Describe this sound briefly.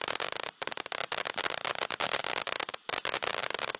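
Consumer firework fountain spraying sparks with a continuous hiss and dense crackling.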